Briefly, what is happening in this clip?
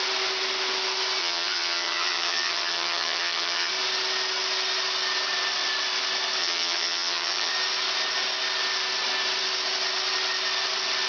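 Long-handled electric drywall sander running against a dried plaster join on a ceiling, with its dust-extraction vacuum drawing through the hose. A steady hum with a thin whistle above it that drifts slightly in pitch.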